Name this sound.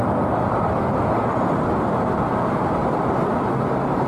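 jet airliner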